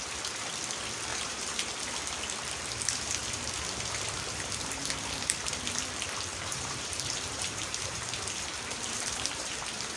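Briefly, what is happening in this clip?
Heavy rain falling onto standing muddy water and leafy plants: a steady hiss dotted with many small, sharp drop splashes.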